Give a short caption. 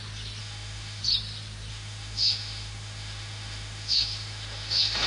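Metal ring door knocker rapped against a heavy wooden door.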